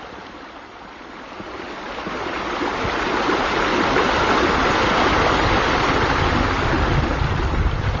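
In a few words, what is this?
running water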